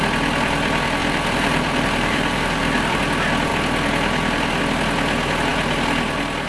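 A steady low mechanical hum, engine-like, fading away over the last two seconds.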